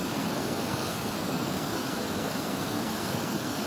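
The Isère in flood after days of rain, a swollen mountain torrent of turbulent whitewater rushing under a bridge: a loud, steady roar of water that cuts off abruptly at the very end.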